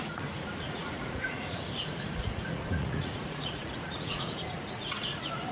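Small birds chirping in quick runs of short high notes from about one and a half seconds in, over steady background noise, with a single sharp click near the start.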